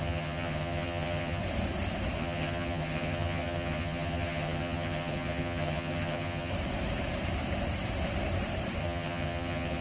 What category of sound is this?
Soundscapes > Urban